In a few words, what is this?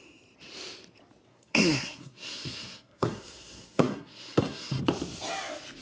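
floor plank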